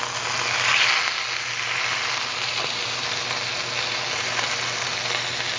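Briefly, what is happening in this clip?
Basa fish fillet frying in hot oil in a nonstick pan.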